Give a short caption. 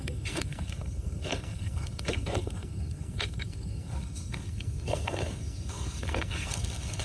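Cooking utensils being handled: light scattered clicks and scrapes of a metal spatula in a wok and a knife peeling an eggplant.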